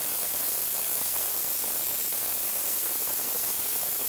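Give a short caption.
Steady, unchanging hiss of static, with no stick-blender bursts or other events standing out.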